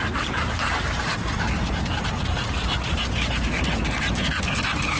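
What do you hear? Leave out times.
English bulldog panting as it trots on a leash, a quick run of short breathy puffs, with short ticks of steps on the pavement.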